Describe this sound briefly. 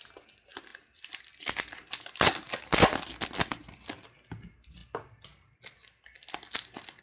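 Trading-card pack wrappers of 2014 Panini Prestige football being torn open and crinkled by hand, with cards handled and set down. Irregular bursts of crackling and tearing come and go throughout.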